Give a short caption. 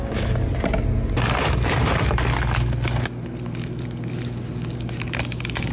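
Crinkling and rustling of instant cup noodle packaging: the plastic wrap and seasoning sachets of a Paldo Kimchi Wang Ttukkeong cup are handled, torn and shaken out over dry noodles, with scattered sharp clicks and taps.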